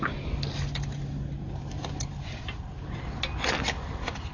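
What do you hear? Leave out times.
Scattered light metallic clicks and knocks of hand tools being handled on a motorcycle cylinder head.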